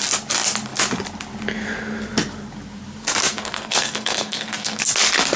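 A knife slitting the plastic shrink-wrap along the edge of a CD jewel case, with a few scattered ticks. About halfway in, dense crackling starts as the film is peeled off by hand.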